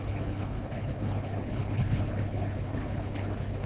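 Steady low hum of room tone, with a few faint soft clicks and chewing sounds as someone takes a forkful of food and eats.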